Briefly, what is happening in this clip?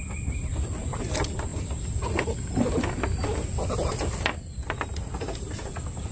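Outdoor waterside ambience: a steady high insect drone over a low wind rumble.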